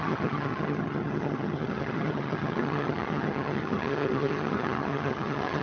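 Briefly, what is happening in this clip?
Steady roar of motorway traffic mixed with a Boeing 777-300's jet engines at taxi power.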